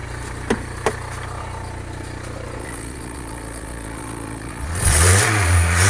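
VW Caddy diesel engine idling steadily on its first start after months of standing, with two sharp clicks about half a second in. Near the end the engine is revved twice, rising and falling in pitch each time.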